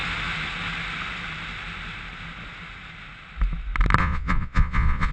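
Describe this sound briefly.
Wind rushing over a helmet camera's microphone during parachute canopy flight, a steady hiss that slowly fades as the canopy slows on final approach.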